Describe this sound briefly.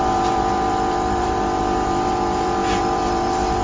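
Aquarium air pump humming steadily with several fixed tones, over water bubbling from an air stone, with a few sharp clicks.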